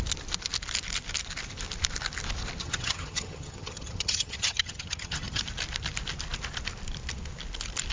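Knife sawing through the crisp crackling skin of a rolled roast pork belly, giving a steady run of small crunching crackles.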